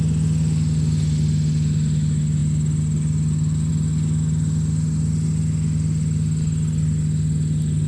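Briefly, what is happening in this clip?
Tractor engine running steadily.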